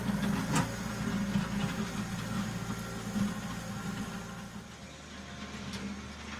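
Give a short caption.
John Deere 1023E compact tractor's three-cylinder diesel engine running steadily as it drags a box blade over loose dirt.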